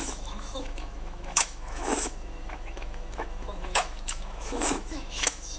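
Close-up eating of thick stir-fried rice noodles: wet slurps as noodles are sucked in, the strongest right at the start and about two seconds in, with shorter chewing and lip-smacking sounds between them.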